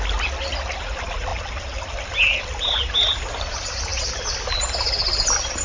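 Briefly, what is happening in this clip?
Birds calling.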